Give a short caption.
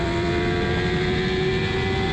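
Suzuki GSX-R 1000's inline-four engine at high revs on track, the pitch held high.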